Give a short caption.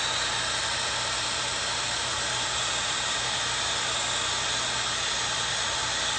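Electric heat gun running steadily, its fan blowing hot air to shrink heat-shrink tubing over soldered connector wires: an even whir with a low hum and a hiss that does not change.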